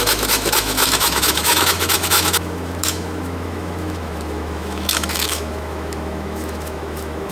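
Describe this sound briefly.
Several bouts of fast, scratchy rasping from food being worked by hand at the counter, with a low hum underneath.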